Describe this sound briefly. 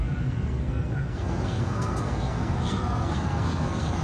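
Steady street traffic rumble.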